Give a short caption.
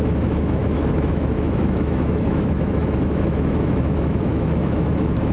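Steady, deep cabin noise of an Airbus A320 in its climb after takeoff: the twin jet engines at climb power and rushing airflow, heard from inside the cabin over the wing.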